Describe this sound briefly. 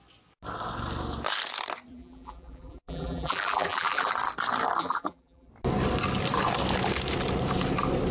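A run of separate crushing sounds as a car tyre rolls over plastic toys, tubes and packaging on asphalt: short bursts of cracking, crunching and crackling plastic, with abrupt cuts between them.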